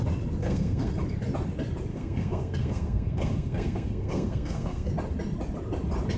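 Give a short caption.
Kansas City Southern de México freight train's gondola cars rolling past.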